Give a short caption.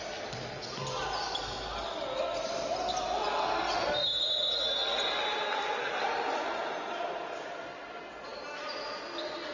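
Basketball game in a large gym: the ball bouncing on the hardwood floor and players' and coaches' voices echoing in the hall.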